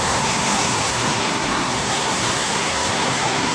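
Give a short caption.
The small gas-turbine engine of a radio-controlled model jet, rated at about 26 kg of thrust, runs at high power in a static ground run, making a loud, steady rush of noise.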